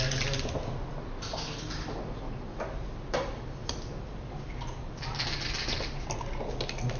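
Plastic backgammon checkers clacking and sliding on the board as a move is played: short rattles, with a couple of sharp single clacks midway.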